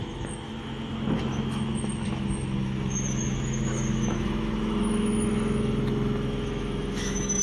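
Chennai suburban electric multiple-unit train coming alongside the platform, a steady hum of motors and wheels on rails that grows louder as the coaches pass close by. Faint high squeals join in partway through.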